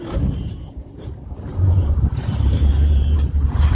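Pontoon boat's outboard motor running at a low idle: a steady low rumble that comes in about two seconds in.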